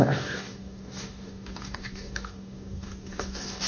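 Empty cardboard toilet-paper tubes being squeezed and pushed inside one another: faint scattered scrapes and crinkles of the cardboard as an eleventh tube is forced into a tight stack of ten.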